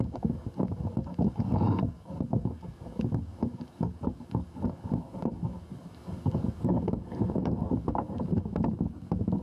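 Dense, irregular clicking, knocking and rubbing: handling noise from a camera raised on a telescoping pole as it is swung over the roof.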